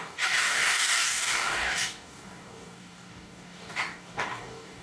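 A plastering trowel scraping wet compound across old wall tiles: two quick scrapes, then one long stroke lasting about a second and a half, then three short strokes near the end.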